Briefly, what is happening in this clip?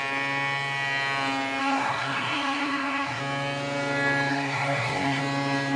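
Bauer thickness planer running with a loud, steady motor whine as a 2x6 board feeds through its cutterhead.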